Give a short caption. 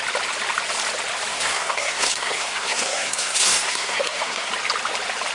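A steady, crackling hiss.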